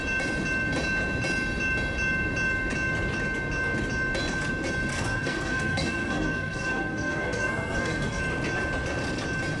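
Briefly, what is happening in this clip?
Coal hopper cars rolling past a grade crossing: a continuous rumble and clatter of wheels on the rails, with a steady high-pitched tone over it.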